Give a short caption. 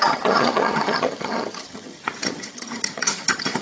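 Small plastic toy figurines being set down and shuffled on a tabletop.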